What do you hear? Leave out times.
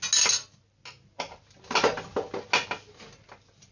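Screwdriver and loose metal parts clicking and clinking in irregular taps while screws are undone on the metal control box of an electric heat press.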